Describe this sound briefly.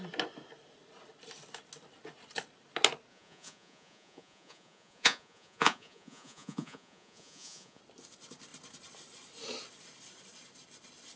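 Paper pages and a thin plastic stencil rustled and laid down on a cutting mat, with several sharp taps and clicks.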